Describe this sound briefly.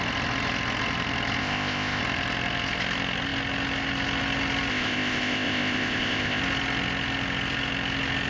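Mahindra Arjun Ultra-1 555 DI tractor's diesel engine running steadily, driving a thresher whose drum and fan whir as straw is fed through and chaff blows out.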